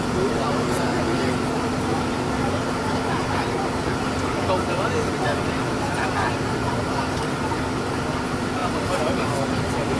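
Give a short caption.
Steady engine hum and road noise inside a moving vehicle, with voices under it.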